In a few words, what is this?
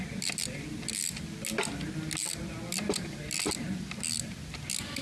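ratchet wrench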